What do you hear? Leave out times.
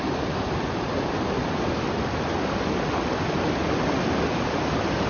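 Shallow mountain river rushing over rocks and boulders: a steady rush of water that shifts a little in level and tone a few times.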